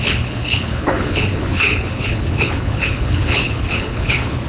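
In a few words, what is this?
hair pick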